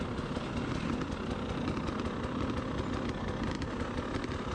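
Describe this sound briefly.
Enduro dirt bike engine running close to an on-board camera mic, the sound thick with wind and trail noise as the bike works down a rocky trail.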